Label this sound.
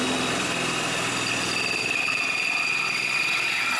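drill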